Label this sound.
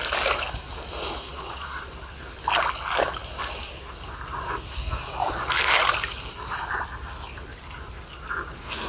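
water splashing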